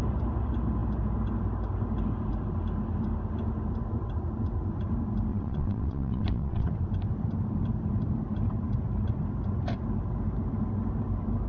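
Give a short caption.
Car driving at road speed, heard from inside the cabin: a steady low rumble of engine and tyre noise.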